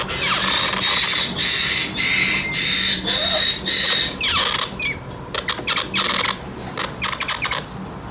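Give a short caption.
Yellow-crowned Amazon parrot chicks begging for food, giving rapid pulsing calls in repeated bouts.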